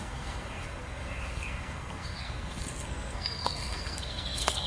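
Small birds chirping, with a fast high trill in the last couple of seconds, over a steady low rumble. A few light clicks come from handling the slackline's slow-release webbing and hardware, one at the very start and a couple more near the end.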